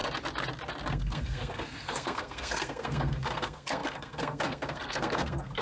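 Rain tapping on a car's windshield and roof, heard from inside the car: scattered light, irregular ticks over a low rumble.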